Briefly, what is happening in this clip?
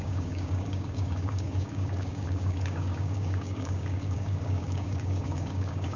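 Chicken caldereta sauce bubbling at a steady simmer in a large pan, reducing, over a steady low hum.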